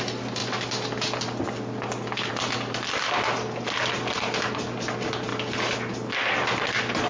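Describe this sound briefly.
A dog's claws clicking and tapping on a laminate kitchen floor as it moves about, irregular and fairly quick.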